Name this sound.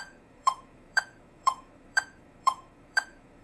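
metronome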